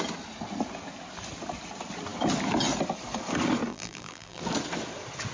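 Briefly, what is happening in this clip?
Footsteps and rustling vegetation as a person walks downhill through brush. The steps are irregular crunches.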